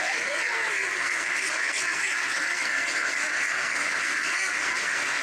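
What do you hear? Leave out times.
A large flock of domestic ducks quacking all at once: a dense, unbroken din of overlapping calls that stays steady throughout.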